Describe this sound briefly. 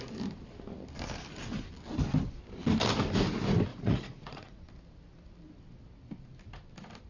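A large cardboard box being handled by hand: rustling and scraping in bursts.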